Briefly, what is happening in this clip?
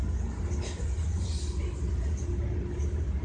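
Passenger train running, heard from inside the carriage: a steady low rumble with a faint hum that comes and goes and a few light clicks and rattles.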